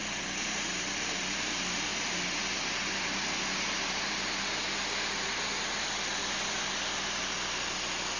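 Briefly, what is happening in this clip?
Super stock pulling tractor's turbocharged diesel engine running flat out under heavy load as it drags the sled. It is a steady, unbroken roar of engine and exhaust with a high thin whine over it.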